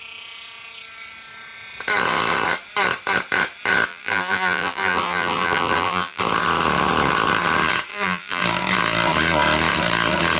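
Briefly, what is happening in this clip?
Dremel Stylo+ rotary carving tool grinding into a stained wooden board. Long loud rasping stretches are broken by short lifts of the bit.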